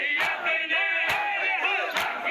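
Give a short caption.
A group of men chanting a noha (mourning lament) together, with matam.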